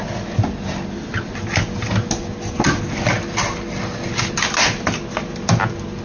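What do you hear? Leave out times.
Irregular clicks, taps and rubbing from hands working at a Miele W 5825 front-loading washing machine's rubber door seal and stainless drum, with a few sharper knocks.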